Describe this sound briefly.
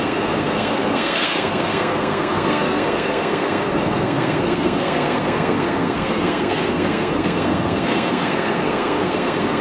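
Textile mill machinery running: a loud, steady din with many small clicks scattered through it.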